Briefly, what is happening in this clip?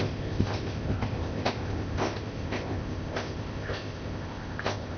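Freight train of ballast conveyor cars rolling past, its wheels clacking over rail joints in an irregular run of clicks and knocks over a steady low drone.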